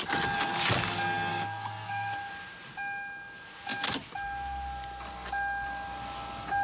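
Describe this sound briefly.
Lexus GS300 cold start: a warning chime beeps repeatedly with a few clicks of the key in the ignition.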